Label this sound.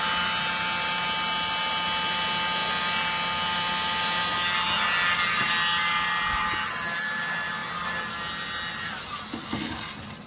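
electric motor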